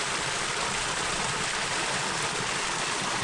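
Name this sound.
running water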